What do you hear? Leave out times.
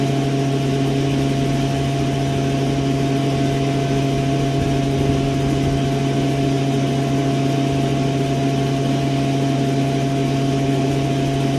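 Steady machine hum at an unchanging pitch, running without a break.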